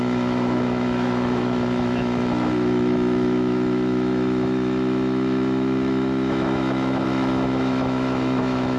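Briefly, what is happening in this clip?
Kawasaki Z125's single-cylinder 125cc four-stroke engine, fitted with a Delkevic aftermarket exhaust, running steadily under way at riding speed.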